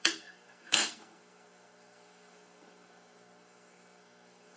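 Two sharp knocks of glass lab ware being handled on a tabletop, about two-thirds of a second apart. The first has a brief glassy ring. A steady electrical hum runs underneath.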